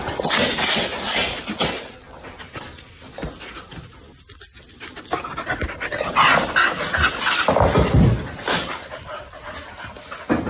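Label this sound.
dog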